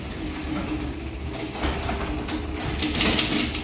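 Linear LDCO850 chain-drive garage door opener running quietly as it lowers a sectional garage door: a steady motor hum with the rattle of the chain, trolley and door rollers, and a brief louder clatter about two and a half seconds in.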